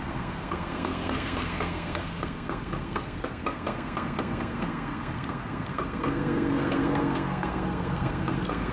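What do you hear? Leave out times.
Low background engine hum with a run of light clicks and taps.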